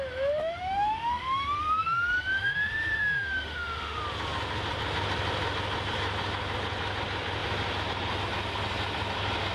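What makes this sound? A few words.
siren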